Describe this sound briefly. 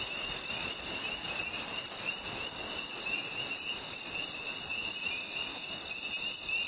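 A night chorus of crickets.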